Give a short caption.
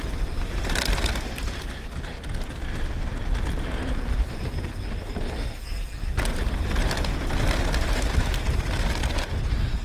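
Downhill mountain bike running fast down a dirt flow trail: a steady heavy wind rumble on the helmet camera's microphone and tyre noise, broken by knocks and rattles from the bike over bumps.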